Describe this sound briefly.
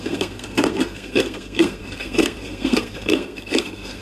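A person biting and chewing hard ice.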